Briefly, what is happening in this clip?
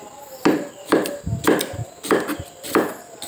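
Kitchen knife chopping shallots and garlic cloves on a wooden cutting board.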